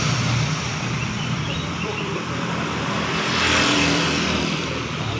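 Honda Freed's petrol engine idling steadily with the bonnet open, heard close to the engine bay. Road traffic swells briefly about three and a half seconds in.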